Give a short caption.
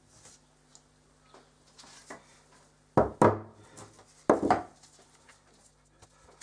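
Small metal parts of a vintage crank hand drill being handled, rubbed and fitted together by hand.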